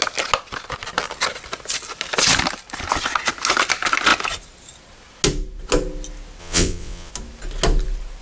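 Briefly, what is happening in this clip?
Hard plastic blister packaging crackling and tearing as it is opened, with many sharp clicks and clatters as the small metal magnetic bulldog clips are handled and set down on the metal toolbox top.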